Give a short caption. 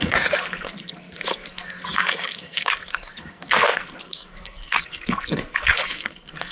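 Kayak paddle strokes in calm lake water.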